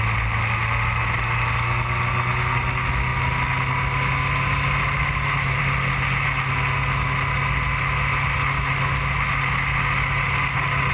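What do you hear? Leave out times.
Yamaha R1 inline-four sport-bike engine heard onboard while cruising, its note rising and falling gently with the throttle.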